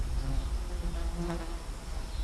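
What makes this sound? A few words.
insect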